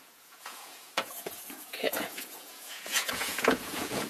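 Handling noise: scattered light clicks and rustles of a plastic air-conditioner filter cover and foam filter material being moved about, starting about a second in.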